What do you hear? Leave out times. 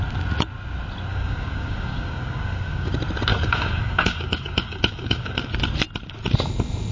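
Paintball markers firing.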